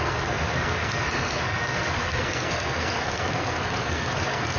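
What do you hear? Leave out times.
Electric arc welding on a 10-inch steel pipe joint: the arc gives a steady loud crackle, broken by a couple of short dips.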